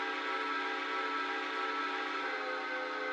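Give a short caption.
Lionel Vision Line ATSF 3000 model steam locomotive's sound system playing one long, steady chime steam whistle blast through its speaker, with a hiss under it.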